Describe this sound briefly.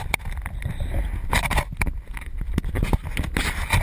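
Gusty wind buffeting the microphone of a crashed quadcopter's camera, a rumbling, crackling noise that comes and goes with two brief lulls.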